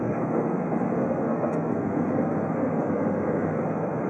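Steady jet-engine and airflow noise inside the cabin of an Airbus A320 climbing out after take-off, an even rushing hum with no change in level.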